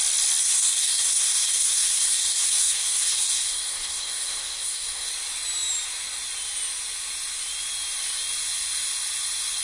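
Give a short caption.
High-speed dental handpiece cutting a crown preparation, a hiss of air and water spray over a steady suction hiss.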